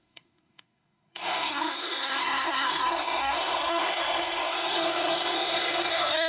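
Porter-Cable oscillating multi-tool starting about a second in with a quickly rising whine, then running as a noisy, steady high buzz while its blade plunge-cuts into a plywood wall panel; the pitch drops slightly near the end.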